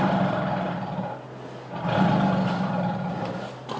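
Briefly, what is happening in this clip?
Angry tiger roaring.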